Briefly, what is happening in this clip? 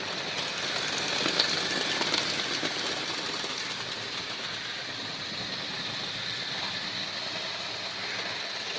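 Model trains running on a layout's metal track.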